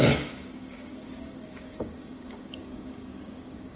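A short, loud rush of noise right at the start. Then a quiet stretch of faint clicks and small handling sounds as a hand-held lighter is struck and its flame held to a rolled joint.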